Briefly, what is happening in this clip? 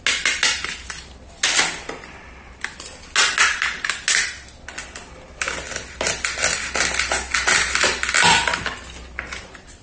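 Plastic toy food pieces being handled and cut apart with a plastic toy knife on a plastic cutting board: irregular bursts of rapid clicks and clacks, with a few longer scratchy rasps.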